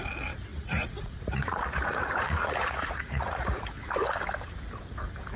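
Pot-bellied pig wallowing and rooting in a wet mud pit, sloshing and splashing the mud, with some grunting. The wet churning comes in two busier stretches, a longer one about one and a half seconds in and a shorter one about three and a half seconds in.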